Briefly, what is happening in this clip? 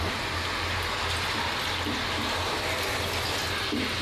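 Handheld shower running steadily as water is sprayed over a cat's coat to wet it before shampooing.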